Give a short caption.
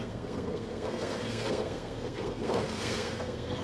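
Boat motor running steadily at slow trolling speed, a low hum under wind buffeting the microphone and the wash of sea water around the hull.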